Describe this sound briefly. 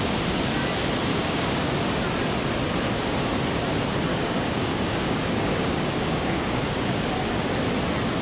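A rain-swollen waterfall cascade of muddy water rushing over rock ledges and around boulders: a loud, steady wash of white water. The flow is high and silt-laden from rainy-season runoff.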